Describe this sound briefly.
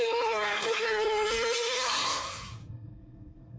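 Car engine revving: the pitch climbs, eases back down.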